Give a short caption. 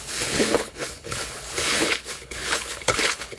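Hands squishing slime coated in foam beads, a dense run of quick wet crackles and pops.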